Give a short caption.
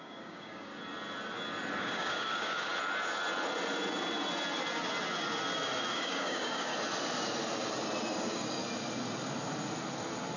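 Airbus A319 airliner's jet engines at takeoff power as it lifts off and climbs out.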